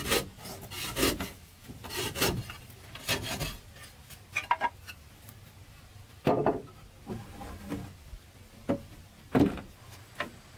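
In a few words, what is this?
saw, hammer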